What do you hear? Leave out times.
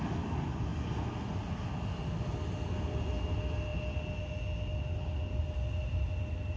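Boeing 737-800's twin CFM56-7B turbofan engines at takeoff thrust as the jet rolls down the runway, lifts off and climbs away.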